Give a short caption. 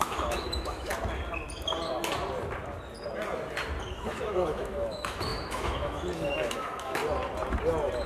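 Badminton rackets striking shuttlecocks: sharp hits at irregular intervals from this and neighbouring courts in a large sports hall, over background voices.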